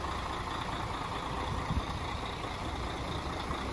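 Mercedes-Benz Axor truck's diesel engine idling steadily.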